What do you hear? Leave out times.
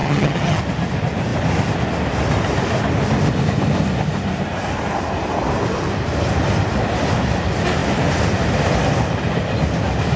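Covered hopper cars of a long freight train rolling past on a concrete bridge: a steady rumble with continuous wheel clatter on the rails.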